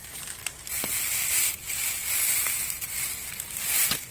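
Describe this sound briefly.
Dry grass rustling and crackling as a hand parts and pushes through it, with scattered short clicks and snaps. A high hiss swells and fades behind it.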